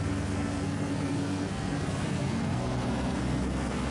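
Street traffic noise with a nearby motor engine running steadily; its low hum shifts in pitch about two-thirds of the way in.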